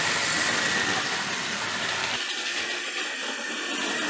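Hornby OO-gauge LMS Stanier Class 5 4-6-0 model locomotive running quickly around the track: a steady whir of its electric motor and wheels on the rails, with a thin high whine. The low rumble drops away about two and a half seconds in.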